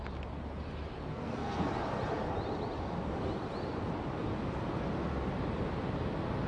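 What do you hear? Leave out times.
Steady outdoor background.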